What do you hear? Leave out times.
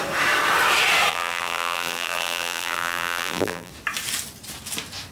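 Siegley #7 jointer plane cutting long shavings from a straight-grained pine board.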